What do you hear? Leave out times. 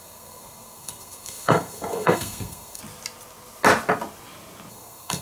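Plastic K'nex pieces clicking and knocking against a wooden tabletop: a few separate clacks.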